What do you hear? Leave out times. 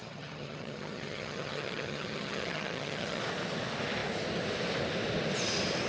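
Sea surf washing on the shore, with wind on the microphone.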